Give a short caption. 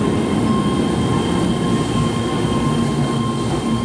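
Keihan 13000-series electric commuter train pulling in along the platform and slowing to a stop, with a steady rumble of wheels on rail.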